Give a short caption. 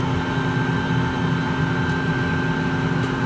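A bee vacuum running steadily as its hose nozzle sucks honey bees off the comb, its motor giving an even whine with a constant high tone over a low hum.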